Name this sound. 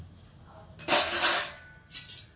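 spoon on pot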